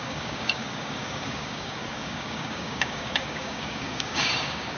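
A few light metallic clicks and taps as steel propeller-shaft parts are handled and knocked together, with a short scrape near the end, over a steady background hiss.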